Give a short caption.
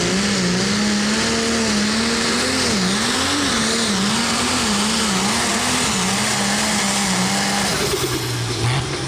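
Ford 8210 light-limited super stock pulling tractor's diesel engine at full power, pulling the sled.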